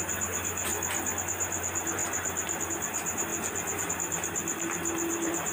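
A cricket chirping steadily, a faint high-pitched trill of fast, evenly spaced pulses.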